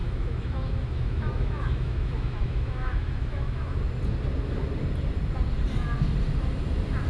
Hukou Station, Hukou Township - Train traveling through
Train traveling through, At the station platform